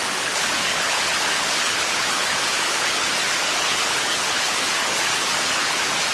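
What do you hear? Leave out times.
7-tonne-class kerosene–liquid-oxygen rocket engine firing at steady thrust in a ground hot-fire test: a loud, unchanging rushing hiss.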